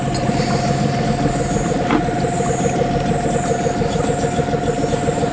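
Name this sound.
engine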